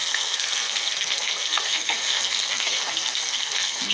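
Asian sea bass (barramundi) deep-frying in hot oil in a large wok: a steady sizzle with many small scattered pops.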